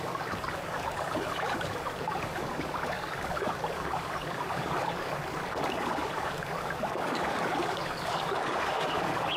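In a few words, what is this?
river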